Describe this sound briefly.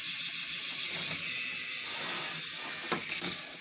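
Small electric motor of a battery-powered toy train running with a steady high whir and the rattle of its plastic gears.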